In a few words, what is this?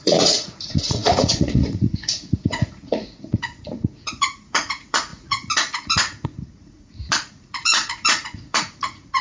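squeaky toy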